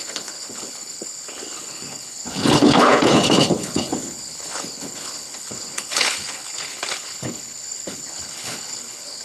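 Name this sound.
rope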